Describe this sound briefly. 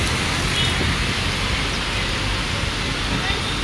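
Traffic in the rain: a steady hiss of rain and tyres on wet pavement.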